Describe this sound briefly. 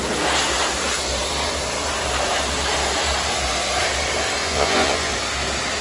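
Hot-water pressure washer jet hissing as it blasts the metal engine and chassis of an old tractor, surging briefly now and then as the jet moves, over a steady low hum.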